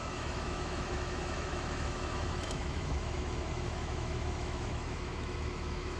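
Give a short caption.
1998 Heil 9000 heat pump outdoor unit running: a steady hum from the compressor and condenser fan.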